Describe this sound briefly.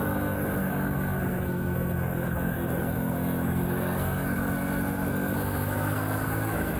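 Aprilia RS660's parallel-twin engine running on the road at a steady cruise, its pitch rising and falling gently, heard close to the engine.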